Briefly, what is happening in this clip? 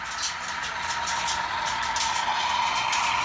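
HO scale model freight train rolling along the track, its wheels clicking over the rail joints. It grows louder as the diesel locomotive passes close by.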